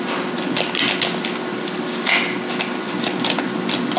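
A tarot deck being shuffled in the hands: faint, irregular soft clicks of cards slipping against each other, with a sharper snap a little past two seconds in.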